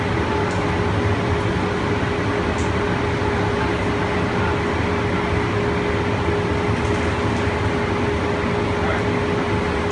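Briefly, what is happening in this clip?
Steady running noise inside a BART Oakland Airport Connector car, a cable-hauled Doppelmayr people mover, as it travels along its elevated guideway. An even rumble and hiss carries a steady hum, with a few faint ticks.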